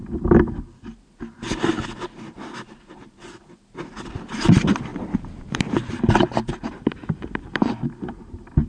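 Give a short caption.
Enduro motorcycle engine.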